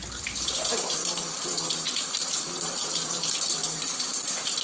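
Kitchen faucet running, a thin stream of water splashing into the sink with a steady hiss.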